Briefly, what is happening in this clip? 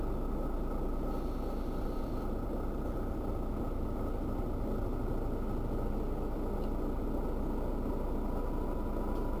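Rear-mounted diesel engine of a Mercedes-Benz Citaro Facelift city bus idling steadily at a standstill, with a faint steady whine over the low engine rumble.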